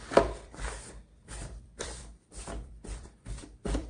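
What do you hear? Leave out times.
Paper towel crinkling and rubbing as it wipes the plastic underside of a Roomba robot vacuum, with a few light knocks from handling the housing.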